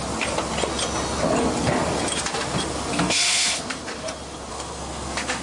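Cold forging machine running in production, a steady mechanical din with scattered clicks and knocks over a low hum, and a hiss about half a second long roughly halfway through.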